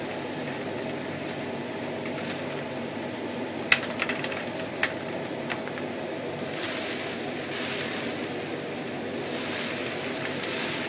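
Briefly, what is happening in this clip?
CamVac twin-motor dust extractor running with both motors on, drawing air through its hoses and a Thien-baffle cyclone separator: a steady motor whine with rushing air.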